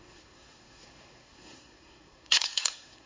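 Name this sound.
cordless drill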